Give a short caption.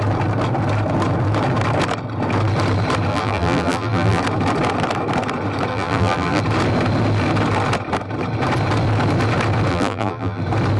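Bicycle rolling fast downhill over a leaf-covered dirt trail: loud, steady rushing noise from the tyres and the wind on the camera's microphone, with brief knocks and rattles over bumps.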